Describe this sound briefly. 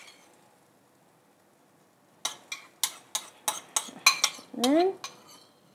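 Metal kitchen utensils clinking and tapping against dishes and a frying pan: a few sharp clinks.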